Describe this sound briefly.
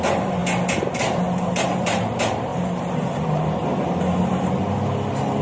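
Metal workshop noise.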